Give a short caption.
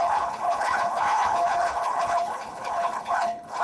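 Longarm quilting machine stitching: a steady motor whine with fast, even needle strokes.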